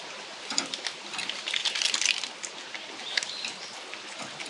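Pork cooking on a charcoal grill's wire grate, a steady hiss broken by scattered small pops and clicks of metal tongs on the grate. Birds call briefly from the surrounding trees, a couple of times in the middle.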